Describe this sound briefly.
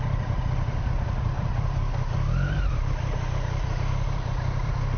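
Motorcycle engine running steadily while riding, under a constant rushing hiss.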